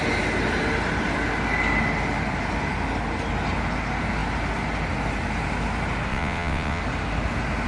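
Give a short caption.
Steady road traffic noise, a continuous rush of vehicles with a low rumble underneath.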